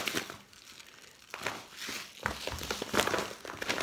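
A 5 kg plastic sack of bird seed being handled and turned over, its plastic crinkling and rustling in irregular bursts, with a quieter spell about half a second to one and a half seconds in.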